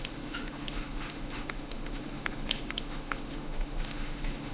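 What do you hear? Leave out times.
Young English bulldog puppy smacking and licking at a cup of milk-thinned meat pâté: a scatter of small, wet mouth clicks over a steady low hum.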